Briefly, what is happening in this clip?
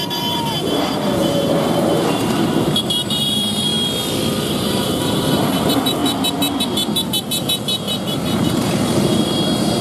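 A procession of many motorcycles riding slowly past, their engines running together in a steady din.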